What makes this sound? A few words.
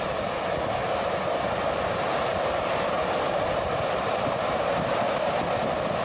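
flash flood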